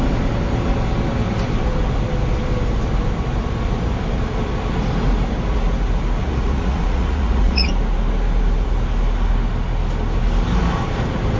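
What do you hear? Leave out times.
Semi truck's diesel engine running steadily at low speed, heard from inside the cab, with some road noise as the truck rolls.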